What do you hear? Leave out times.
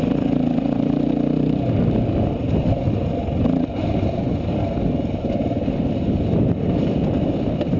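Dirt bike engine running as the bike is ridden over a rough, rocky trail.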